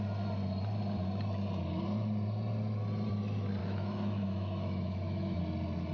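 1:6 scale radio-controlled King Tiger model tank driving through snow, giving a steady engine-like drone that shifts slightly in pitch a few times.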